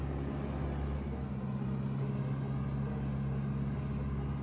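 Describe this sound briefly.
Engine of an old John Deere combine running steadily.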